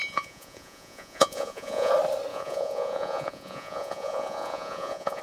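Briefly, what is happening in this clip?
Wooden ladle stirring and scraping inside a metal cooking pot of rice. A couple of sharp metallic clinks come first.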